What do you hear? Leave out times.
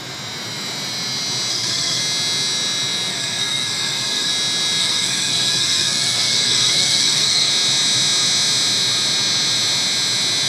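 A loud, high, buzzing chorus of forest animals over a steady rush of falling water from a waterfall.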